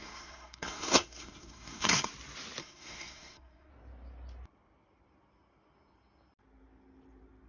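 Cardboard box and packaging handled and rustled, with two loud scrapes about a second apart, then a quieter stretch of handling that dies away to near silence.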